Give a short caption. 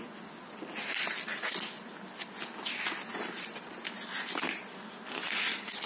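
Irregular rustling and light clicks of hands handling small parts and a paper instruction leaflet, unfolding it and turning its pages.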